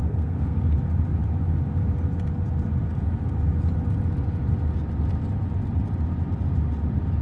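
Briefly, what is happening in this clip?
Steady low roar inside the cabin of an Airbus A320 on descent for landing: engine and airflow noise heard from a window seat over the wing.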